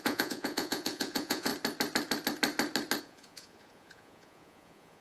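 Metal hair stacker rapped on the tying bench in a fast, even run of taps, about eight a second, to even up the tips of a clump of deer hair for a wing. The tapping stops a little after two and a half seconds in.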